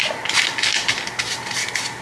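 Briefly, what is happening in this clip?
Paintbrush scrubbing acrylic paint back and forth across watercolor paper in quick scratchy strokes, in runs with short pauses.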